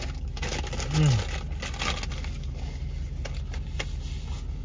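Rustling and crinkling of food packaging during a meal, with a short falling "mm" from a voice about a second in, over a steady low hum.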